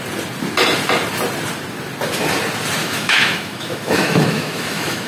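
Scattered short metallic clicks and scrapes as a branch-bending jack and doubled wire are handled and fitted by hand; the sharpest click comes about three seconds in.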